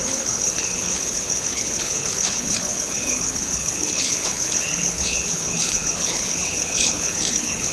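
Crickets trilling steadily at a high pitch, with a few faint clicks scattered through.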